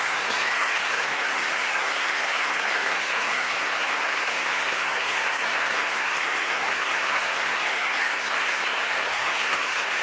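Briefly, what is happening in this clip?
Audience applauding steadily.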